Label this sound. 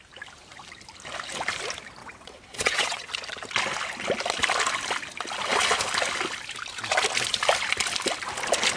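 water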